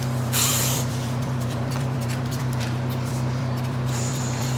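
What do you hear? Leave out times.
Plastic squeeze-bottle powder puffer squeezed repeatedly.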